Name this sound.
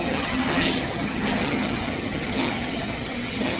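freight train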